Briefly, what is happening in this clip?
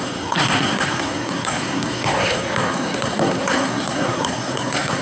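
Table tennis rally.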